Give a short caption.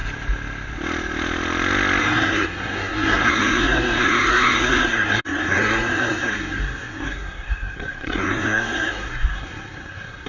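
Trail motorcycle's single-cylinder four-stroke engine heard from the bike while riding, its pitch rising and falling repeatedly as the rider accelerates and shifts, with rattling and scraping from the bike over the rough dirt track.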